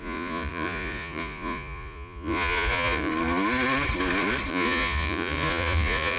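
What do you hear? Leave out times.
Dirt bike engine heard from the rider's helmet, its revs rising and falling again and again as the throttle is worked and the bike shifts.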